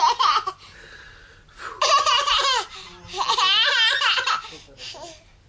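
A baby laughing in three high-pitched, wavering bursts, the second and third longer than the first.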